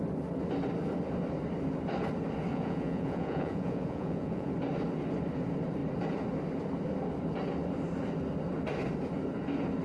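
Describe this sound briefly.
JR E231-series electric commuter train running at speed, heard from inside the car: a steady rumble of the running gear with frequent irregular clacks of the wheels over rail joints.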